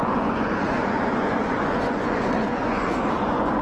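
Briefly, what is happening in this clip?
A car being driven, with steady engine and road noise.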